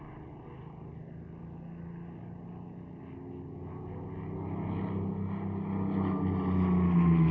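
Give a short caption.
Hispano Buchon's Rolls-Royce Merlin V12 engine running in flight. It grows steadily louder as the fighter approaches.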